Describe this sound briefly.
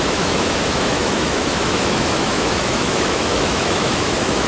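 Waterfall running with a decent flow, its water crashing steadily into a rock pool.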